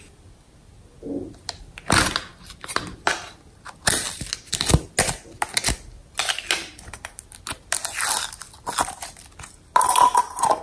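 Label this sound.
plastic packaging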